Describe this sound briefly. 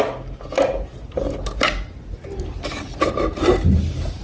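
A screwdriver working screws and hands handling the plastic housing of a Philips Pelican FC6050 handheld vacuum cleaner as it is taken apart: irregular clicks, knocks and scraping of metal on plastic.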